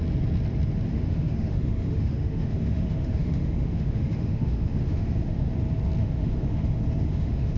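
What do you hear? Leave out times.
Jet airliner engines at takeoff power, heard inside the cabin as a loud, steady rumble with a faint steady whine through the takeoff roll and climb-out.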